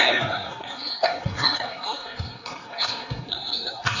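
Basketball being dribbled on a hardwood gym floor, low bounces about two a second, echoing in the hall under voices and shouts.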